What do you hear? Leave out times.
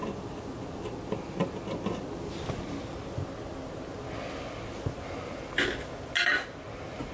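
Scattered light clicks and taps of small hand tools on a circuit board and workbench during hand soldering, over a steady low background hiss.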